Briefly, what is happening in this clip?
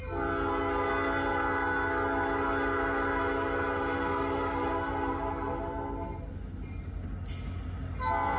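Diesel freight locomotive's air horn sounding several tones at once for a road crossing: a long blast, a short one.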